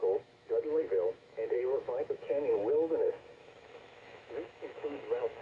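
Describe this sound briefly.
A Midland weather alert radio's small speaker plays the NOAA Weather Radio broadcast voice reading out a severe thunderstorm warning. It comes in phrases broken by short pauses, and the sound is thin and narrow.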